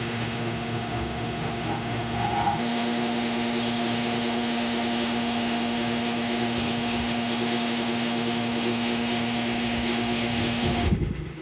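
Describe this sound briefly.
Pneumatic air scraper buzzing against a ship's air horn, scraping off paint softened by chemical stripper, with a hiss of exhaust air.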